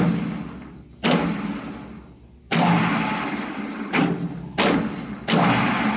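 Metal lathe spindle motor jogged on in a string of about seven short bursts, each starting abruptly with a hum and dying away as it coasts. It runs steadily after the last start, turning the collet chuck for a runout check.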